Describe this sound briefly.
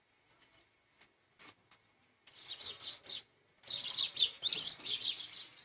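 Scratchy brushing and rubbing as paint is stroked onto a board with the hand and fingers, in short irregular strokes.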